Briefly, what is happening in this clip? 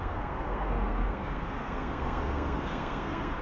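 Steady low rumble of outdoor city background noise with distant traffic.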